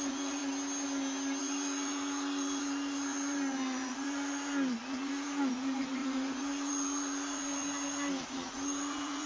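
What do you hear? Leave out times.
Electric straight grinder running with a steady whine as its bit carves olive wood. Its pitch dips briefly again and again as the bit bites into the wood and loads the motor, at speed setting 3, where it catches less and bounces less.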